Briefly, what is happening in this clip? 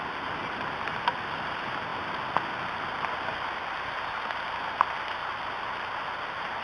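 Steady rain falling on the nest and surrounding foliage, an even hiss, with a few sharp drip ticks.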